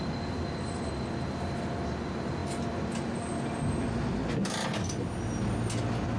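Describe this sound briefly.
Chikuho Electric Railway tram heard from inside the car as it slows along a station platform and stops: a steady rumble of wheels and running gear.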